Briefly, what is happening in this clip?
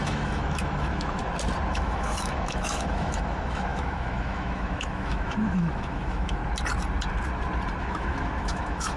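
Close-up chewing of crispy fried chicken, with scattered sharp crunches and mouth clicks, over a steady low rumble of outside traffic.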